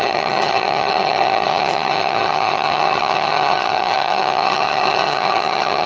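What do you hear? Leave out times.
Delhi Metro train running along the line, heard from inside the passenger car: a steady running noise of wheels on rail with several steady whining tones held over it.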